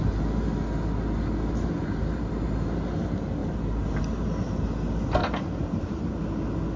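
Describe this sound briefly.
JCB 3DX backhoe loader's diesel engine running steadily as the backhoe digs into rocky soil.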